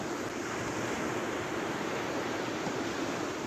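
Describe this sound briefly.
Sea waves breaking and washing up a sandy beach.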